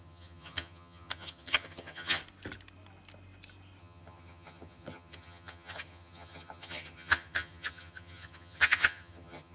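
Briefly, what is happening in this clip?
Scattered plastic clicks and taps from a Sony DualShock 4 controller's shell halves being pressed together and its case screws driven in with a small precision screwdriver.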